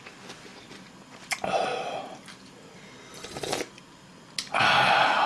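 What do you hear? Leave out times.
Slurps of hot ramen broth sipped from a wooden ladle, four in a row.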